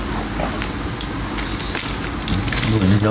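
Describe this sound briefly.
Scissors cutting through the crisp skin of a whole fried chicken: a scatter of small snips and crunches.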